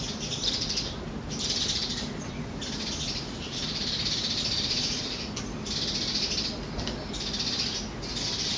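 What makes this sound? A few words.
bird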